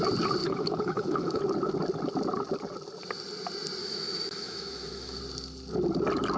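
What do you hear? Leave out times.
Scuba diver breathing through a regulator underwater: a thin hiss on each inhale.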